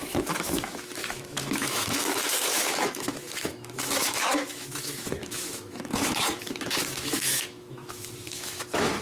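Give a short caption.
Plastic wrapping and card-pack wrappers crinkling and tearing as a box of trading cards is unwrapped and its packs are handled, in a series of irregular rustling bursts.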